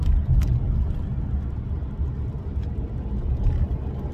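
Car cabin road noise while driving: a steady low rumble of engine and tyres. Two faint clicks come about half a second in.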